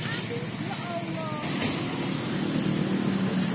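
Motor scooters running at low speed close by, a steady engine hum, with people's voices faintly in the background.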